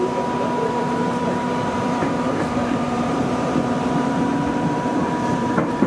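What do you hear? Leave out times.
Electric commuter train running along the line: wheel and track rumble under a steady whine from the traction motors and gears, with lower tones that rise slowly in pitch.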